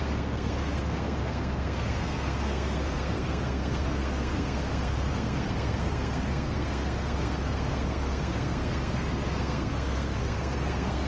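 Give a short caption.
Cessna 172's engine and propeller droning steadily in flight, with a loud, even rush of air over it.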